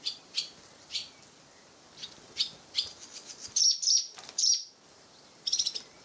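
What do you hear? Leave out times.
Swallows chirping and twittering at their mud nest with nestlings: scattered sharp high chirps.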